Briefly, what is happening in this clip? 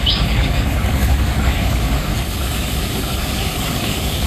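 Steady low outdoor background rumble.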